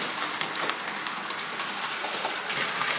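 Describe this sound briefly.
TT-scale model trains running on the layout track: a steady rattle of small wheels clicking over the rails with a motor whirr.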